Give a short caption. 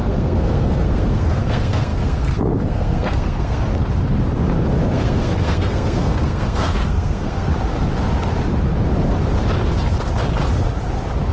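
Wind buffeting an action camera's microphone while skiing downhill: a steady low rumble, with repeated hissing scrapes of the skis cutting through snow in turns.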